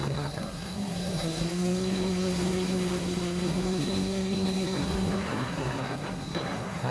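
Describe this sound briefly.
Quadcopter drone's electric motors and propellers buzzing steadily, recorded by a GoPro mounted on the drone itself. The pitch shifts a few times as the motors change speed while it manoeuvres.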